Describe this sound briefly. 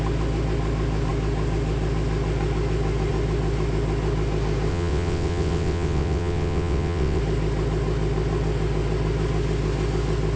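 2015 BMW M5's twin-turbo V8 idling steadily through a custom exhaust.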